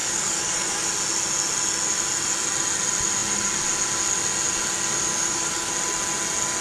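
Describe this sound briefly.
CNC router spindle running at high speed with a 1/8-inch O-flute bit profile-cutting through PVC sheet: a steady whine with a hiss of cutting.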